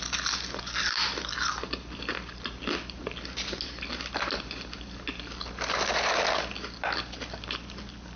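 Close-miked chewing of McDonald's french fries: soft, irregular crunches and mouth sounds, with a longer stretch of chewing about five and a half seconds in.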